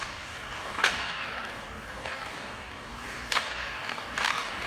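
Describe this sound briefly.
Hockey game play: sharp cracks of sticks on the puck and the puck against the boards, about a dozen at irregular intervals, over a steady rink hiss.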